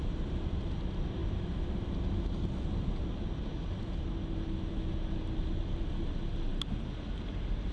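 Car interior noise while driving: a steady rumble of engine and tyres on the road with a hiss of wind, and one sharp click about six and a half seconds in.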